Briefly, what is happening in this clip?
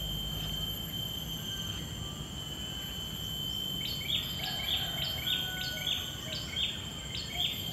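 Outdoor insect drone: several steady high-pitched tones from calling insects.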